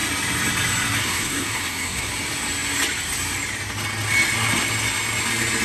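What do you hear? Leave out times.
Cordless power tool cutting through the steel exhaust pipe under a Dodge Charger Scat Pack: a steady metallic grinding, with a few brief knocks.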